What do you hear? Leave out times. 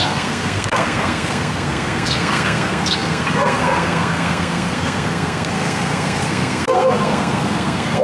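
Short, yelping animal calls like barks.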